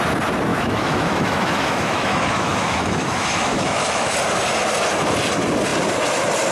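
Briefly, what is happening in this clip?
Boeing 737-700 jetliner's engines running steadily on low approach, a loud even jet noise.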